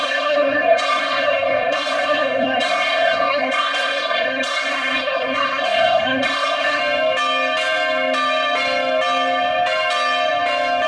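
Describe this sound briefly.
Full peal (plenum) of the chapel's swinging church bells, all ringing together.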